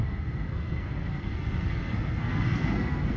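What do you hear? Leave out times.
Sun Country Boeing 737's jet engines spooling up for the takeoff roll.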